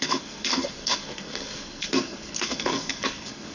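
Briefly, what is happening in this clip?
Irregular clusters of short clicks and smacks from people eating at a table, mouth and utensil sounds.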